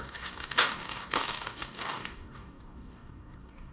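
Rustling and crinkling of trading cards and their packaging being handled, in a few short bursts over the first two seconds, then near quiet.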